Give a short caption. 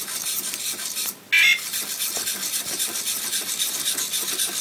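Small servo motors of a homemade hexapod ladybug robot whirring as it walks, a faint high buzz.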